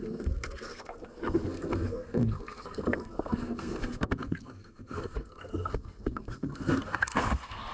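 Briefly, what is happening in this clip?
Muffled water sloshing and gurgling, as picked up by a camera in the river water.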